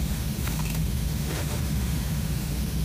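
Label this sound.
scissors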